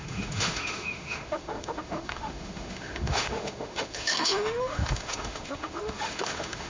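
Backyard chickens clucking and calling, with short calls scattered through and a rising call about four and a half seconds in. Several sharp knocks and rattles come from the wooden run gate and wire being handled, the loudest a clatter about four and a half seconds in.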